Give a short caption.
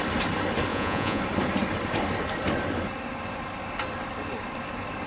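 DR class 50 steam locomotive rolling slowly past, its wheels clicking and clattering over rail joints and points, with a hiss.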